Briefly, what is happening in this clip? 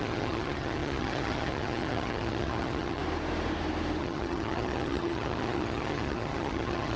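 Steady jet aircraft noise on an airport apron: a continuous, loud roar with a low hum and no distinct events.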